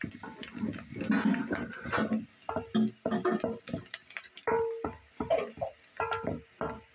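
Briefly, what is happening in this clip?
Wooden spoon stirring frying onions in a metal cooking pot: irregular scrapes and knocks against the pot, some ringing briefly.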